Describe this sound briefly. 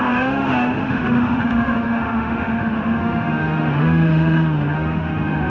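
Several streetstock speedway cars racing, their engines revving and easing off as they lap the track.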